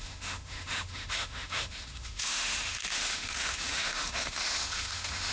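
Hand saw cutting through a wooden branch with repeated rasping strokes, which grow louder and denser about two and a half seconds in.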